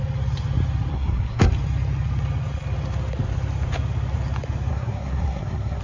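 Ford Expedition's 3.5-litre high-output EcoBoost V6 idling, a steady low rumble, with a single sharp click about one and a half seconds in.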